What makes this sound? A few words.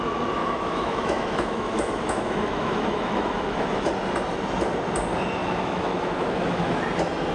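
subway train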